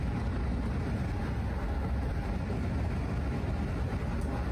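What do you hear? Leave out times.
Steady low rumble of a moving train, heard from inside the passenger carriage.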